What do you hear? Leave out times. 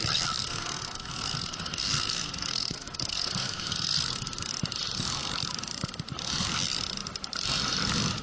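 Fishing reel being cranked steadily, its gears ticking and whirring, as a hooked bigfin reef squid is reeled in.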